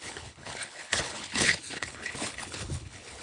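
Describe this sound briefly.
Thin plastic bag tied over a fig on the branch, rustling and crinkling in irregular crackles as it is handled.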